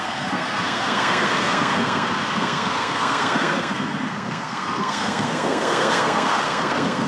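Small lake waves washing up and breaking on a sandy beach, a steady rushing wash that swells and eases, mixed with wind on the microphone.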